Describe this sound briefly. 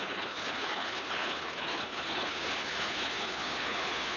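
Bayliner 192's 3.0-litre 135 hp MerCruiser sterndrive engine running at speed on the water, heard from the shore.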